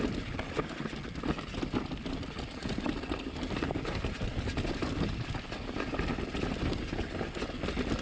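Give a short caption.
Downhill mountain bike riding fast over a rocky trail: a continuous rattling clatter of the tyres and bike hitting rocks and roots.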